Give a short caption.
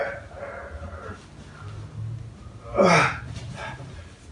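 Large cardboard shipping box being opened and handled.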